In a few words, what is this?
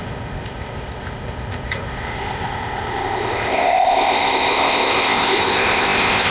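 woodworking machines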